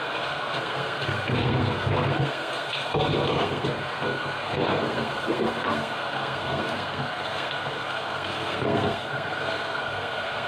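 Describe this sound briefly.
Kitchen faucet running steadily into a stainless steel sink, with a steady high tone under the water, while a greasy exhaust fan plate is scrubbed and handled under it: irregular knocks and scrapes against the sink.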